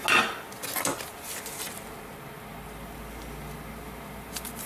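Metal clanks from handling an opened paint can and its tin lid on a wooden bench: two sharp knocks in the first second, a few lighter taps after, and two faint ticks near the end as the wooden stir stick goes into the paint.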